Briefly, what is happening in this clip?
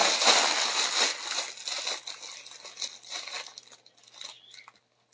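Clear plastic garment bags crinkling and rustling as they are handled, in several spells with short pauses.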